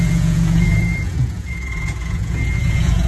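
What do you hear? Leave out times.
Heavy earthmoving machine's diesel engine running loud and steady, with a reversing alarm beeping at an even pace.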